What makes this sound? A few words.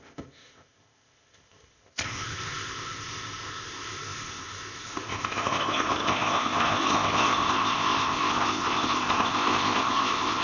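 coffee grinder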